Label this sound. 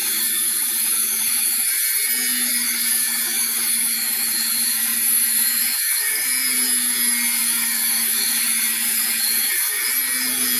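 angle grinder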